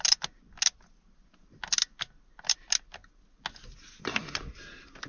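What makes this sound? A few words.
ratchet wrench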